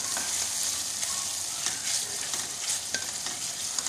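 Chopped onions and garlic sizzling in hot oil in an aluminium karahi, stirred with a wooden spoon: a steady frying hiss with scattered light scrapes and taps of the spoon against the pan.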